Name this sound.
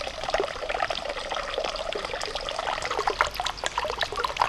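water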